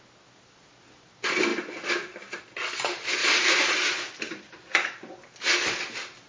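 Tableware and packaging being handled close to the microphone: rustling and clattering in several loud bursts, beginning about a second in.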